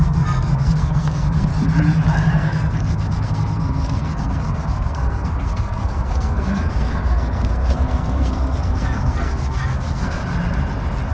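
Wet hand-sanding of a plastic headlight lens with 3000-grit sandpaper on a foam disc holder: a steady rubbing. Crows caw several times in the background.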